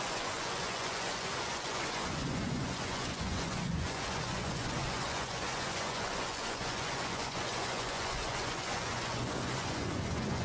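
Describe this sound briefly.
Heavy tropical rain pouring steadily onto a wooden deck and thatched roof.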